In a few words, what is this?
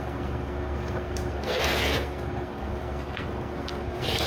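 rotary cutter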